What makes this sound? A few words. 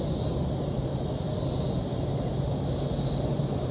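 insects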